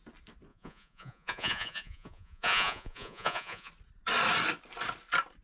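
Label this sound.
shovel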